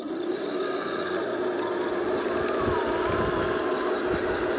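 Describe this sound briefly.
Heng Long 1/16-scale RC T-90 tank running: a steady mechanical hum, with a whine from its electric drive motors and gearboxes that wavers in pitch as it drives and turns.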